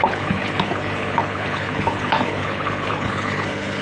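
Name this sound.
cooking spoon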